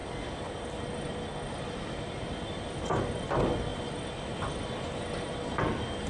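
NSW 82 class diesel locomotives running slowly at the head of a loaded wheat train, a steady low engine rumble. Three sharp metallic clunks come from the wheels crossing the points, two close together a little after the middle and one near the end.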